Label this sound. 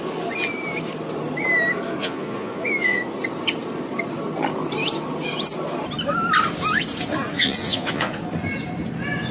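animal calls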